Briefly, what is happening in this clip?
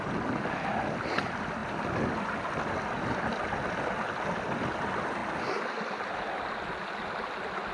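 Small moorland stream running fast over rocks, a steady rush and babble of water, with some low wind rumble on the microphone.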